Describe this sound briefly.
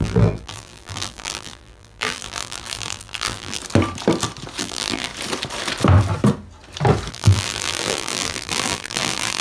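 Cardboard packaging being handled.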